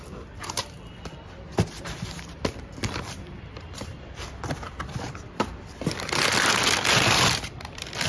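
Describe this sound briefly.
Unboxing noise: cardboard and paper packaging handled, with scattered taps and knocks.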